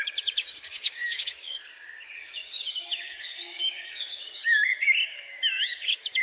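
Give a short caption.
A songbird singing.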